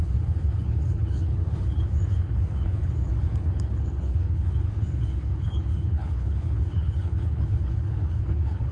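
Tourist road train running along the road: a steady, loud low rumble of engine and road noise.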